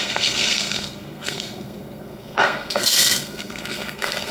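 Old-fashioned rolled oats poured into a clear plastic blender jar: a soft rushing hiss of flakes sliding in, then a single sharp knock on the jar a little past halfway and a short rattle of the last oats going in, with a few small clicks near the end.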